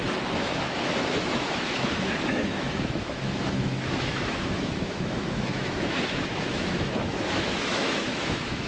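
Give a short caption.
Strong wind buffeting the microphone on a sailing yacht in rough, confused seas.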